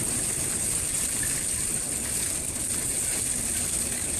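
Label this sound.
ship wake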